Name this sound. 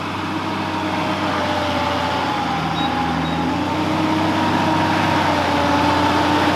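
4WD engine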